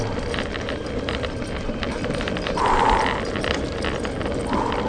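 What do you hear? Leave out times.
Boosted electric skateboard rolling over rough asphalt: a steady rumble with constant rattling and clinking from the board and the dog's leash and harness.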